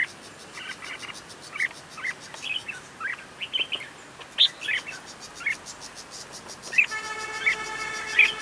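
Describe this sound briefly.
Red-whiskered bulbuls calling back and forth in short, clear whistled notes.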